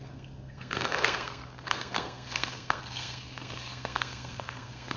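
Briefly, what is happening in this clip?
Granulated sugar poured from a paper bag into milk in a bamboo bowl, a soft hissing pour.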